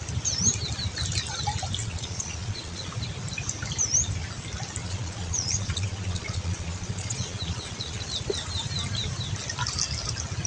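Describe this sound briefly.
Small birds calling faintly.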